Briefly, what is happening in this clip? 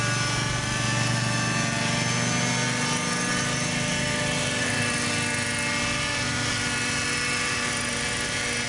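Radio-controlled model helicopter's small engine and rotor running up.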